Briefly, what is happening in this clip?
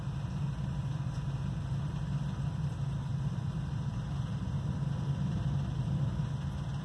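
Steady low hum of running aquarium equipment, even and unbroken, with a faint higher whine.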